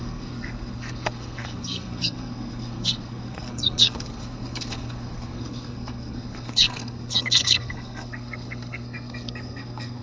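Eurasian tree sparrows chirping: short, sharp chirps, some single and some in quick clusters, the loudest burst about two-thirds of the way in.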